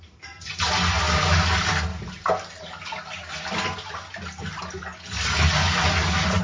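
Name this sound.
water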